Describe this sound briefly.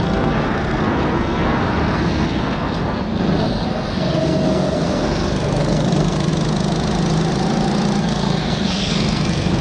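Go-kart engine running hard, heard from on board the kart, its pitch rising and falling through the run.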